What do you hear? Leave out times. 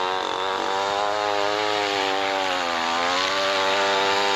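Chainsaw cutting into a large tree trunk for felling, its engine pitch sagging and recovering as the chain bogs under load. It comes in two loud spells.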